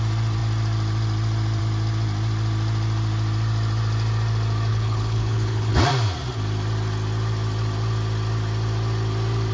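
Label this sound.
motorcycle engine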